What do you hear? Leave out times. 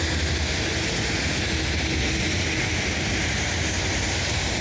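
Wind buffeting the microphone: a steady low rumble with an even hiss over it.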